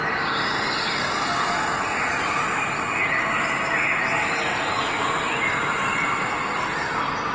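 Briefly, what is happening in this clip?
Steady outdoor background noise with birds chirping.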